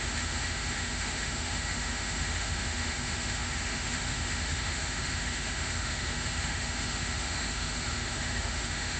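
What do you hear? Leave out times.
Electric pump motor of a hydropneumatic pressure-tank water system running, a steady hum, as it slowly builds pressure in the tank.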